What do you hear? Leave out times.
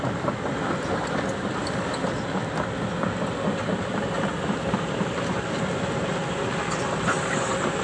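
Kobelco SK200 excavator's diesel engine idling with a rapid, even clatter and a steady whine.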